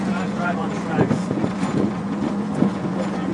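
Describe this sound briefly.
Railcar rolling slowly along the track, heard from inside the cab as a steady motor hum under the running noise.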